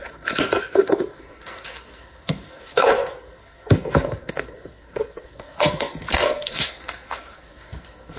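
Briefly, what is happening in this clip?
Small plastic toy wheelie bins handled with a grabber arm: a string of sharp plastic clacks and knocks as the bins are gripped, lifted, tipped and set down.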